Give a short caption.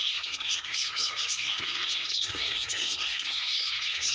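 A flock of budgerigars chattering all at once, a dense, unbroken mass of many overlapping high calls at a steady level.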